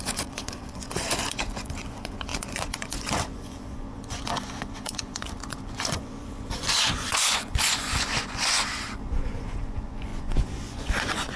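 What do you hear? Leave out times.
Laptop keyboard being taken apart by hand: irregular small plastic clicks, snaps and scratches as keycaps and their plastic scissor clips are pried off and handled.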